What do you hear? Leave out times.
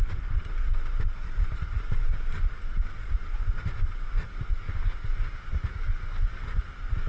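Mountain bike riding down a dirt forest singletrack: wind buffeting the camera microphone over an unsteady rumble of tyres and trail, with scattered sharp clicks and knocks.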